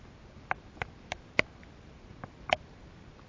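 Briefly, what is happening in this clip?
Scattered raindrops hitting close to the microphone during a thunderstorm.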